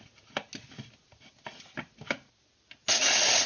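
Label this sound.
coffee grinder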